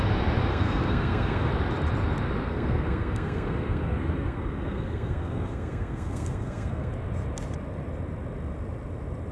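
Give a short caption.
A BAe 146-100's four turbofan engines at climb power as the jet climbs away after takeoff, the steady noise fading evenly throughout.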